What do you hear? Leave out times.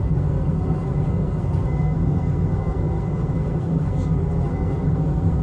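Steady low hum and hiss of running bench equipment.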